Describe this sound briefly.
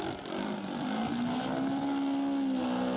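Hype 3D radio-controlled aerobatic model plane's motor and propeller.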